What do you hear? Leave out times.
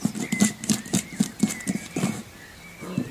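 Golden retriever puppy's claws scratching and scrabbling at a wooden board on paving: two bursts of quick sharp scrapes and taps.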